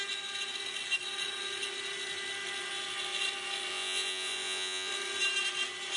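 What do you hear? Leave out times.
Router spindle of an AOKE CNC flatbed cutter milling an acrylic sheet.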